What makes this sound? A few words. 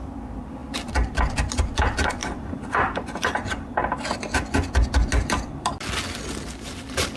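plastic bag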